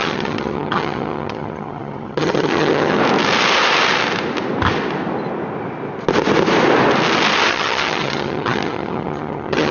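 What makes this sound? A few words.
fireworks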